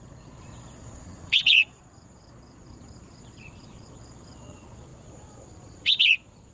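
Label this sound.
bulbul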